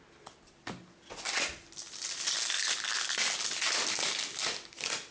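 Hockey card pack wrapper crinkling and rustling as the pack is opened and the cards are pulled out, from about half a second in until near the end.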